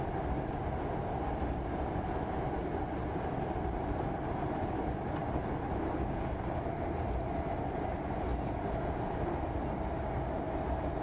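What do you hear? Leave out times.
Hankyu 6300 series electric train (Kyo-train) running at speed, heard from inside a passenger car: a steady rumble of wheels on rail and running gear, with a steady whine over it.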